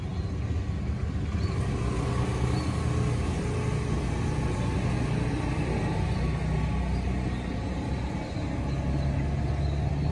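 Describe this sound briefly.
Steady low rumble of a running motor vehicle.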